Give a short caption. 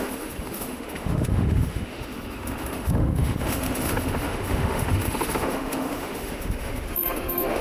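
Mountain bike rolling down a rough dirt singletrack: tyres on loose dirt and the bike rattling and knocking over bumps.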